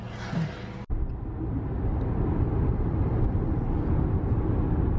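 Road and wind noise inside a moving car's cabin at speed: a loud, steady rumble that starts abruptly about a second in.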